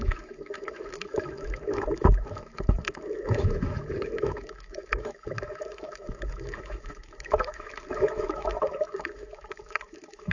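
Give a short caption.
Water sounds picked up by a camera underwater.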